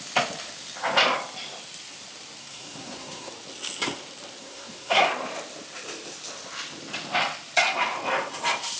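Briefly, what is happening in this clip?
Meat sizzling on a barbecue grill with a steady hiss, broken now and then by the spatula scraping and tapping against the grill grates as the chicken and burgers are turned.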